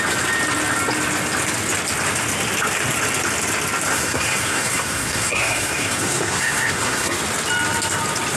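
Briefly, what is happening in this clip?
Steady rain falling on railway track, a constant hiss scattered with the ticks of individual drops.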